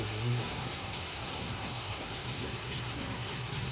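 Tap water running steadily into a sink.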